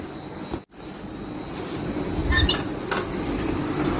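Crickets chirping in a steady, fast-pulsing high trill, with a brief total dropout about a second in.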